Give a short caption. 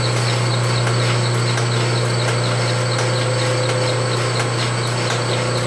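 Metal lathe running with a steady motor and spindle hum, with faint scattered ticks.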